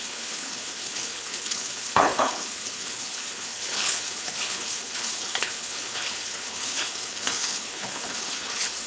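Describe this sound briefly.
Chicken, apple and prune stew in a cream sauce sizzling as it reduces in a stainless steel sauté pan, a steady low sizzle throughout.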